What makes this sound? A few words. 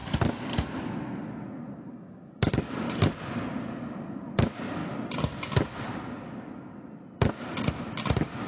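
fireworks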